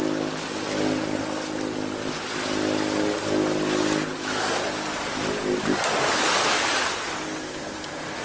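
Sailboat's inboard engine running steadily under way, with water rushing past the hull in a swell. About four and a half to six and a half seconds in, a louder wash of water rises and briefly covers the engine.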